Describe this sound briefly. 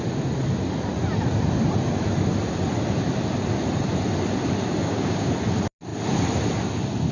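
Surf washing in over a shallow sandy beach: a steady rush of breaking waves and foam.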